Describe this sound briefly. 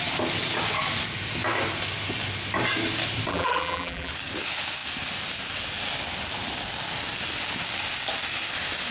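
Beef slices sizzling on a stainless-steel tabletop griddle, a steady high hiss, with a metal spatula scraping and tapping the plate.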